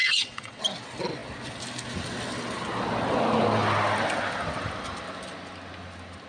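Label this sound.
macaque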